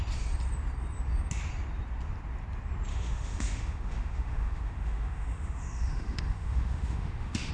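A woodpecker making a few short, sharp sounds, spaced a couple of seconds apart, with a quick cluster of them near the end, over a steady low background rumble.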